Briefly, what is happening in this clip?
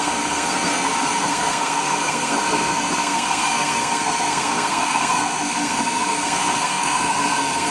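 Drill press running steadily while a twist drill cuts a hole through an aluminium disc.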